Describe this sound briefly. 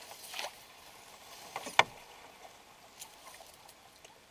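Canoe sliding out of tall reeds, the stems brushing along the hull.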